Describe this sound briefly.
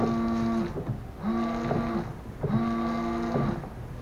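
A car's electric windscreen-washer pump whining in three bursts.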